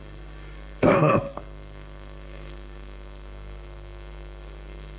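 Steady electrical mains hum with its row of overtones, broken about a second in by a brief spoken syllable from a man's voice.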